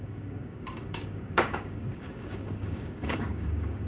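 Small glass flask clinking against a hard surface a few times while cleaning solution is poured from it, the loudest clink about one and a half seconds in, with a short ring after it.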